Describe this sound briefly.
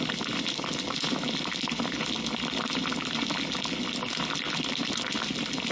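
Spicy red braising sauce of dakbokkeumtang (Korean braised chicken) bubbling at a steady boil in a pot, with many small pops of bursting bubbles.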